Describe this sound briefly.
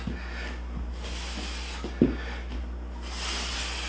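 A man breathing hard through a plank exercise.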